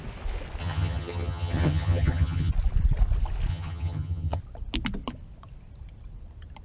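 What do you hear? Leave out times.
Canoe paddle strokes swishing and splashing in the water, one after another.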